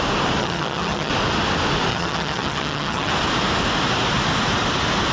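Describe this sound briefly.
Alpine mountain stream rushing over rocks, a loud steady hiss of white water.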